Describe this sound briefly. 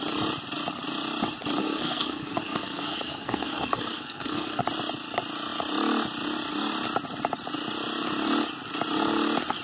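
A vehicle engine running, swelling and easing off again and again, with scattered clicks and rattles over it.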